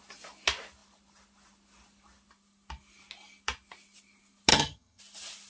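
Rolling pin working pastry on a plastic chopping board, with four sharp knocks of the pin against the board, the loudest about four and a half seconds in, over a faint steady hum.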